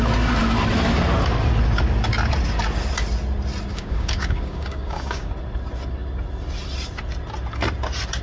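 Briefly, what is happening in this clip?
Long-handled snow brush and scraper clearing snow off a pickup truck, a scatter of irregular scrapes, brushes and light taps against the body and glass.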